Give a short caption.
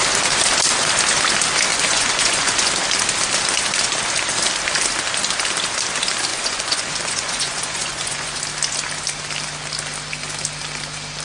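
Rain falling, a steady hiss with individual drops clicking close by, fading out gradually.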